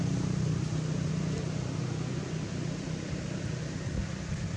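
Steady low mechanical hum that keeps going without a break, with no distinct knocks or animal calls standing out.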